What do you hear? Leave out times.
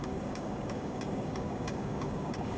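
Steady, even ticking over a low steady hum in the cabin of a car standing still in traffic.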